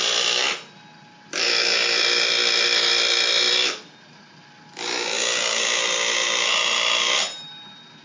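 Small electric motor spinning a driveshaft demonstration rig through two U-joints, with a steady whine. It stops about half a second in, then runs twice more for about two and a half seconds each. The U-joints are set parallel, so the shaft turns at a constant speed rather than speeding up and slowing down.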